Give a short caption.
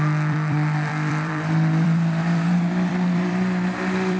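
Diesel pickup truck engine at full throttle under heavy load, pulling a weight-transfer sled. Its steady note climbs slightly.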